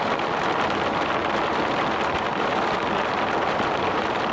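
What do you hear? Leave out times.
Heavy rain pouring down in a steady, dense hiss, with drops striking close to the microphone.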